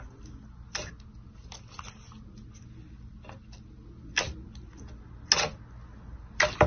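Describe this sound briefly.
Clear purple slime being pressed and squeezed by hand, giving a series of sharp clicks and pops as trapped air bursts.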